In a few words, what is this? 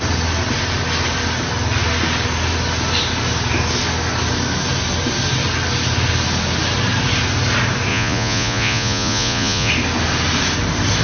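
motorcycle engine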